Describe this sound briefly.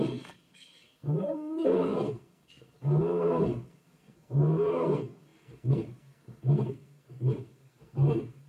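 Lion roaring bout: four long, deep roars.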